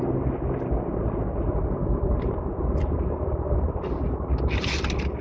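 Steady low rumble of a car running, heard from inside its cabin, with a short rustling sound near the end.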